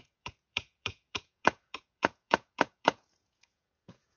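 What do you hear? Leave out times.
Hatchet chopping into a wooden log to shape a mallet's handle.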